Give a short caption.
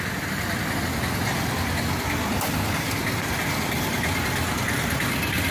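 Busy street traffic: auto-rickshaws and cars driving past.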